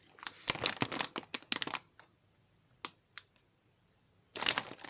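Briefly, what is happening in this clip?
A shiny foil snack bag crinkling as it is handled and turned over.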